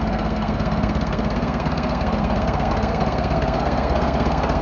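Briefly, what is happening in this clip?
Westland Lysander's nine-cylinder Bristol Mercury radial engine running in flight, a fast even pulsing that grows gradually louder.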